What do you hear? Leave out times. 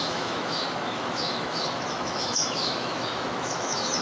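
Steady hiss of rain falling on grass and plants, with small birds chirping in quick high notes throughout. A few sharper ticks stand out.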